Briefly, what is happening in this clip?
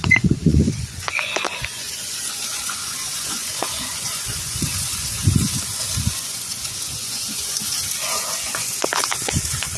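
Steaks sizzling on the grate of a charcoal kettle grill over open flame: a steady hiss with scattered pops and crackles.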